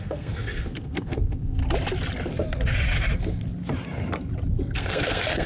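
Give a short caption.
Wind buffeting the microphone over water noise on a small open fishing boat.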